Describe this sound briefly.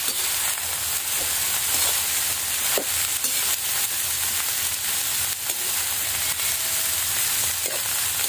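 Fiddlehead fern greens sizzling in hot oil as they are stir-fried in a metal wok.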